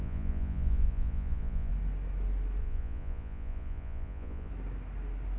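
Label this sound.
rumble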